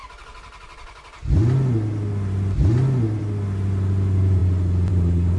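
Car engine starting: a short, quieter cranking, then the engine catches about a second in and runs with a steady low idle, revved up and back down three times.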